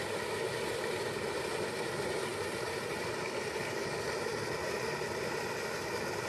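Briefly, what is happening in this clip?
Sand-and-water slurry gushing steadily from the outlet of a sand-pumping discharge pipe into a flooded plot, with a steady, even-pitched drone running under the rush.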